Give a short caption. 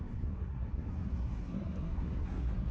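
Passenger train coach running along the track, a steady low rumble heard from a passenger seat inside the coach.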